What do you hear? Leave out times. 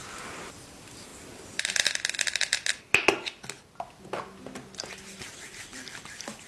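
Close-miked ASMR sounds of oiled hands on the face: soft rubbing and scattered sharp clicks.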